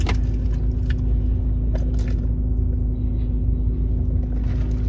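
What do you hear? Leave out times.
Steady low hum of a parked car's engine idling, heard from inside the cabin, with a few short light clicks and rustles as a paper food wrapper and a drink cup are handled.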